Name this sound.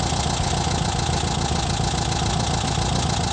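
car engine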